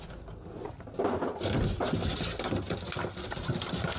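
Boxes and wooden boards being moved and knocked about behind a shop counter: quieter shuffling at first, then from about a second in a busy run of rustling, scraping and knocks.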